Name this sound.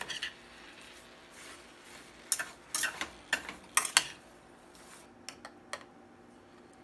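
water tap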